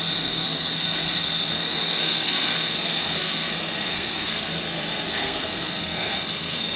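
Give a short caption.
Grain-handling machinery at a silo intake running steadily with a high whine, while a trailer load of triticale is tipped into the intake pit.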